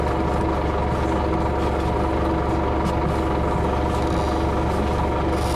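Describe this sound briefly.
City bus engine running at a stop, heard from inside the bus as a steady hum with several held tones.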